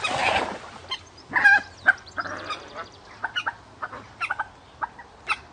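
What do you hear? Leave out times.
Common moorhen calls.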